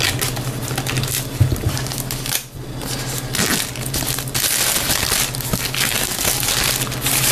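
Clear plastic shrink-wrap being torn and peeled off a cardboard collector's box, crinkling and crackling, with a short lull about two and a half seconds in and the busiest crinkling in the second half.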